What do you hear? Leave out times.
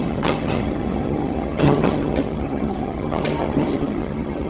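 Isumi 350 series diesel railcar running along the track, heard from inside the car.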